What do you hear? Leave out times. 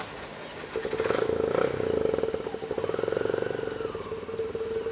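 Insects buzz at one steady high pitch throughout.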